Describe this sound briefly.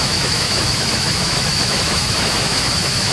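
Steady, high-pitched insect chorus holding one constant pitch, over a faint outdoor hiss.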